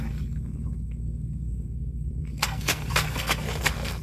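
Hands splashing and sloshing in shallow muddy water while groping for a mantis shrimp; fairly quiet at first, then a run of irregular splashes from a little past halfway.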